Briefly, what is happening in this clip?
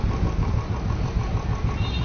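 Royal Enfield Bullet Electra 350's single-cylinder engine idling through an aftermarket exhaust with a steady stream of firing pulses, swelling a few times as it is revved lightly.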